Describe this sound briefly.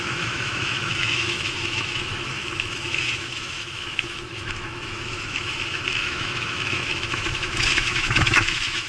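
Mountain bike rolling fast along a dirt singletrack: a steady buzzing hiss of tyres and drivetrain with wind.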